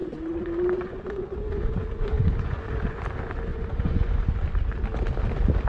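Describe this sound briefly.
Kugoo G2 Pro electric scooter riding over rough ground.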